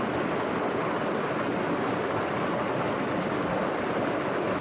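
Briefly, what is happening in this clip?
Steady rush of a forest stream running over rocks.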